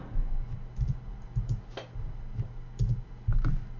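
Computer keyboard keystrokes: a handful of separate key clicks spaced irregularly, a short word being typed and entered.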